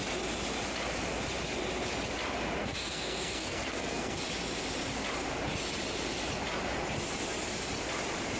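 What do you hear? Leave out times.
Automated packaging line machinery running: steady machine noise with faint clicks mixed in.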